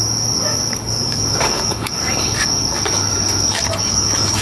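Crickets chirping in a steady, high trill, over a low hum, with a few sharp clicks.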